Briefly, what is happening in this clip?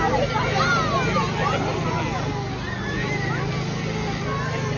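Crowd chatter and children's voices over a steady low motor hum that shifts in pitch now and then.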